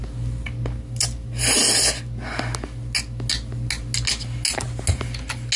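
Keys being tapped to type a chat message: sharp single clicks at uneven spacing, coming faster towards the end, with one louder short rush of noise about two seconds in, over a steady low hum.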